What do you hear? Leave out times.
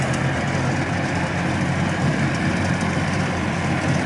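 Massey Ferguson 2605 tractor's diesel engine running steadily as the tractor drives forward with the PTO turning a rear rotary cutter (bush hog). A steady drone.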